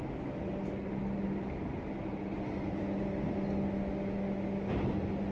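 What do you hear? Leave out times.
A machine running steadily with a constant low hum.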